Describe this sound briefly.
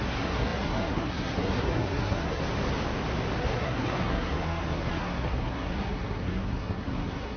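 Ocean surf breaking and washing over the rocks at the foot of the cliff, a steady wash of noise, with wind rumbling on the microphone.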